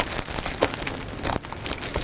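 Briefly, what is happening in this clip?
Close-miked eating of thin wheat noodles in broth (janchi guksu).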